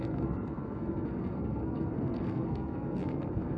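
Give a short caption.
Nissan Micra K12 cruising at a steady speed, heard from inside the cabin: an even mix of engine and tyre-on-road noise, with occasional faint clicks.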